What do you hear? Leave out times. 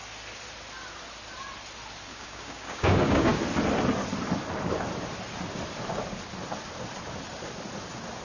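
Hail and rain pelting down in a steady hiss.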